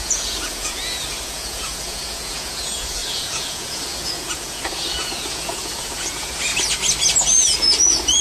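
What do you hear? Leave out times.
Golden-chevroned tanager singing.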